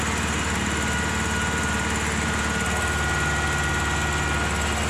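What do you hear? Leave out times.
Ursus tractor engine running steadily while pulling tillage gear across a field.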